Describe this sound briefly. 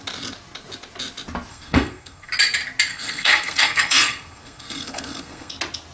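China teacup and saucer clinking as they are set down on a glass-topped side table.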